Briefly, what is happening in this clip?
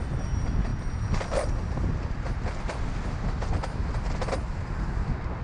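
Wind rushing over the microphone of a helmet-mounted action camera on a moving bicycle, over a steady low rumble of road traffic, with a few sharp clicks.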